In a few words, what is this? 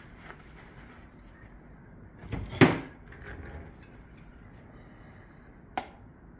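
axe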